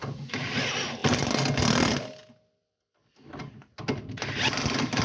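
Cordless impact wrench running 14 mm bolts down, in two runs of about two seconds each with a short pause between.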